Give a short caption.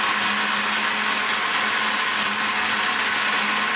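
A few sharp knocks.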